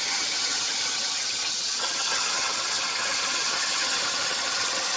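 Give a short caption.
Tormach 1300PL CNC plasma table's torch cutting metal plate.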